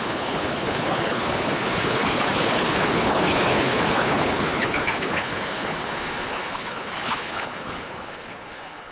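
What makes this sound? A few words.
surf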